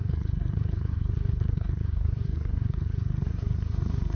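Honda four-stroke outboard motor idling steadily with a low, even, fast-pulsing run.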